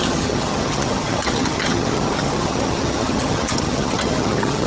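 Small plastic Xiaomi MiTu quadcopter propellers clicking faintly against one another as they are handled and sorted, with two sharper ticks about two seconds apart.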